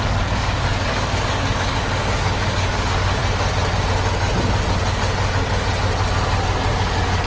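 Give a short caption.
Heavy diesel engines of a Kirovets K-739 tractor and a MAZ truck crane running steadily with a low drone, as the tractor takes up the slack in the tow cable before pulling the stuck crane free.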